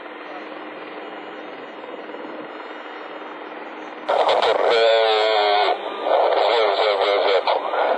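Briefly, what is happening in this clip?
Air-band radio receiver: a steady thin hiss of static.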